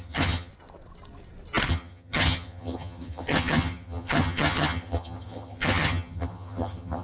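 Rapid pistol shots from a red-dot-sighted competition handgun, about a dozen sharp cracks fired mostly in quick pairs with short pauses between target groups. A brief high ring follows a couple of the shots.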